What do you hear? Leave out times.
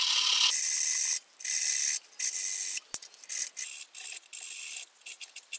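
Hand file rasping across a steel knife blade clamped in a bench vise, filing the bevel flat.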